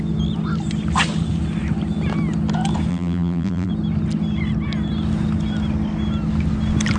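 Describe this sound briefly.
Splashing of a hooked redfish thrashing at the surface beside a landing net while the angler wades in it.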